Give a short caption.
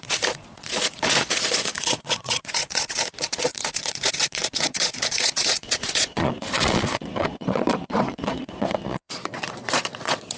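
Snack packaging crinkling and rustling while snacks are tipped out of bags into clear plastic storage containers.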